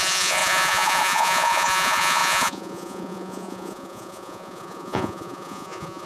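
Water running from a faucet in a steady rush that stops abruptly about two and a half seconds in. A single sharp tap is heard a little over four and a half seconds in.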